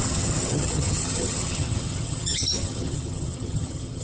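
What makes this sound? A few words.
bird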